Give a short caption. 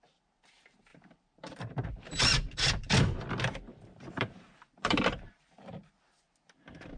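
Plastic dash trim of a 2010 Honda Ridgeline being handled and pressed into place around the stereo: scattered clicks, rustles and knocks.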